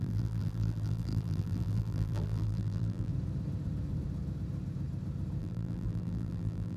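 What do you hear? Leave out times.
Low steady rumble of wind and a pickup truck's engine.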